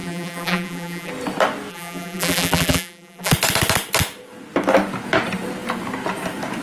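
Pneumatic nailer driving nails into the corner of a wooden cabinet door frame: two short bursts of rapid clicks about a second apart. A few single knocks follow as the tool and the frame are handled.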